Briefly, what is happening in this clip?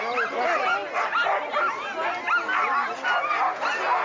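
A team of harnessed sled dogs barking and yelping together in a dense, overlapping chorus, the typical excited clamour of sled dogs waiting to be let go at a race start. Crowd voices run underneath.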